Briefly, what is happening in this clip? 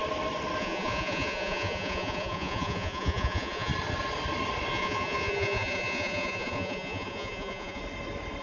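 ScotRail Class 385 electric multiple unit running into the platform and braking to a stop: wheels rumbling on the rails.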